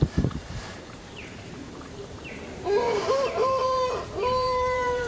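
A rooster crowing: one call of nearly three seconds, a few short wavering notes and then a long held note that drops at the end, starting about two and a half seconds in. A couple of short low thumps come near the start.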